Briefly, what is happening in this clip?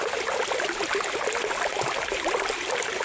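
Shallow water running steadily through a narrow cut in a mud bank, full of small puti (barb) fish splashing and flapping in the flow, with many small splashes throughout.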